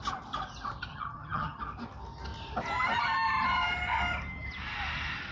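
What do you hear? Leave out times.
Captive fowl, among them Indian peafowl, calling: a run of short clucking calls.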